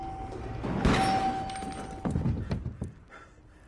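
A single loud gunshot about a second in, with a decaying tail, over a steady high tone that stops just after two seconds; a few fainter knocks follow.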